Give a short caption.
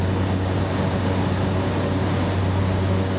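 Cessna 208B Caravan's Pratt & Whitney PT6A turboprop engine and propeller in flight, heard inside the cabin: a steady, loud propeller drone with a thin, high turbine whine above it.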